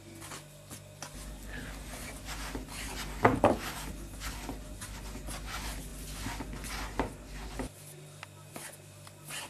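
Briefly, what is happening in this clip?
Rubbing and scraping with scattered light knocks as sticks of firewood are handled at a wood stove.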